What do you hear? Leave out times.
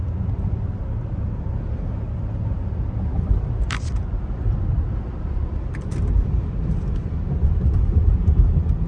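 Steady low road and engine rumble inside a moving car's cabin.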